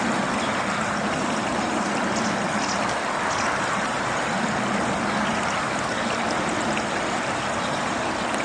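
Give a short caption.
A steady, even rushing noise.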